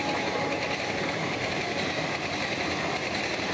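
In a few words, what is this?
train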